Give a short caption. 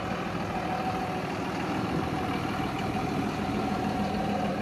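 International service truck's engine running steadily at idle.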